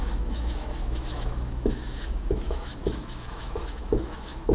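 Someone writing by hand: a run of short scratchy writing strokes with a few faint taps.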